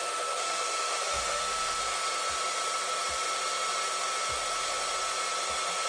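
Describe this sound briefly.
Handheld hair dryer running steadily with a constant whine, its nozzle blowing into a plastic bottle that holds a lock of hair to spin it into a curl.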